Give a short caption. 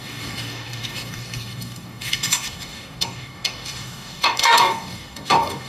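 Metal clinks and knocks of disc brake pads being pulled from the caliper bracket and set down.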